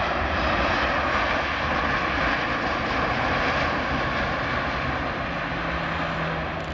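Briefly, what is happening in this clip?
Airbus A320 airliner's jet engines as the plane passes.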